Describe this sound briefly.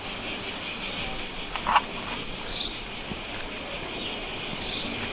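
Cicadas buzzing in chorus: a steady, high-pitched drone with a fast, even pulse.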